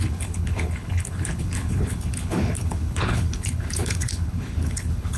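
A cat chewing and licking a piece of chicken close to the microphone: quick, irregular, soft wet clicks and smacks, faint.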